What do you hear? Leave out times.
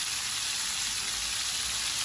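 Turmeric-and-chilli-coated fish pieces and fish head frying in oil in a non-stick pan: a steady sizzle, with a few short knocks.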